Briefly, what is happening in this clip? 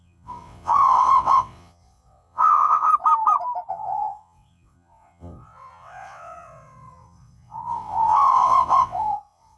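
Zebra doves (perkutut) singing.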